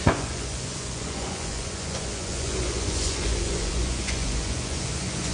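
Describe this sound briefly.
Steady rushing noise throughout.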